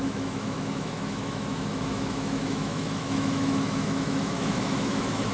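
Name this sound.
truck engine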